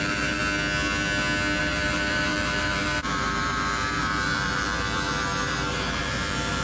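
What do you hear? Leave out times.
Electric hair trimmer running with a steady buzz as it shaves body hair.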